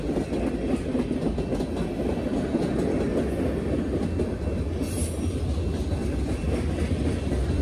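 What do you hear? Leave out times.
Freight train of boxcars and covered hopper cars rolling past: a steady rumble of steel wheels on the rails.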